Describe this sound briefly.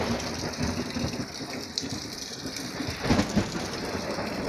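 Thunderstorm: rain falling with low rumbles of thunder.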